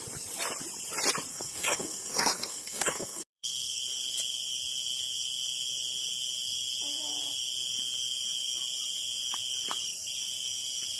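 Rustling and handling noise with repeated short knocks. After an abrupt cut comes a continuous, steady, shrill high-pitched drone of night insects.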